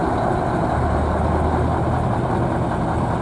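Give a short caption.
Scania T-series truck with open exhaust pipes pulling a loaded low loader.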